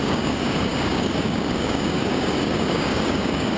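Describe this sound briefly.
Suzuki V-Strom 1000 motorcycle riding at a steady speed, heard from a camera mounted on the bike: a constant rush of wind and road noise mixed with its V-twin engine.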